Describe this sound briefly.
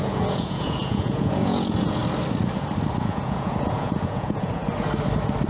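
Steady road and engine noise of a car driving at highway speed.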